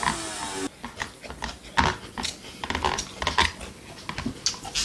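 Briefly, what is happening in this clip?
Suzuki GT750's three-cylinder two-stroke engine running, heard faintly through computer speakers.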